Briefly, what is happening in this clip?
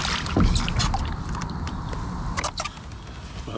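A small hooked bass splashing at the water's surface beside a kayak as it is reeled in, over a steady low wind rumble on the microphone.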